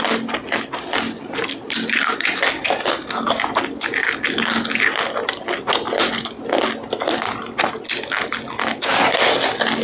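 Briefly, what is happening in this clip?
Close-up chewing and crunching of a mouthful of sesame seeds and passionfruit: a dense, irregular run of sharp crackles.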